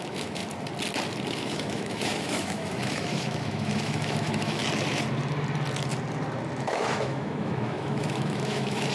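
Plastic wrapping crinkling and cardboard rustling as cellophane-wrapped plastic tackle boxes are lifted out of a carton. A few sharp knocks are heard, the loudest about six and a half seconds in.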